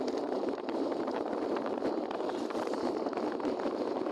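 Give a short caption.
Steady rush of wind and road noise on a moving motorcycle, buffeting the microphone with no break.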